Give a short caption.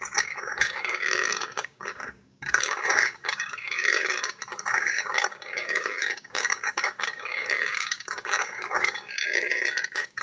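8 mm steel balls rattling and clicking through a small 3D-printed plastic marble run as its screw lift is turned by hand, a continuous clatter of rolling balls and plastic-on-steel clicks with a couple of brief pauses.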